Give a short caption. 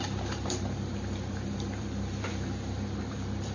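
Egg pakoras deep-frying in hot oil, a steady sizzle and bubbling over a low hum, with a few light clicks of a slotted spoon against the pan as they are lifted out.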